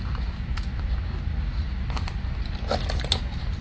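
A few faint, scattered clicks of small plastic pieces being handled: resin diamond painting drills and a plastic drill tray. Underneath is a low, steady rumble.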